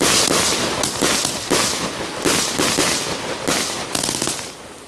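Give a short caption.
A 75-shot 30 mm compound firework cake firing: rapid volleys of sharp bangs as the shots launch and burst.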